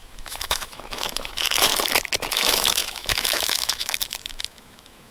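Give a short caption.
A foil emergency blanket crinkling and rustling as it is handled and unfolded.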